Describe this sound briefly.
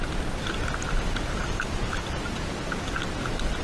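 Kayak longline being hauled in by hand over the side of a plastic kayak: irregular small clicks and scrapes over a faint steady hiss.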